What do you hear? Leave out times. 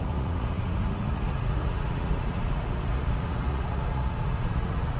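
Pickup truck running and moving, heard from under the front end: steady engine and road noise.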